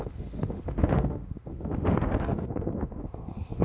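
Wind buffeting a phone microphone: an uneven, gusty rumble broken by short rustles and knocks.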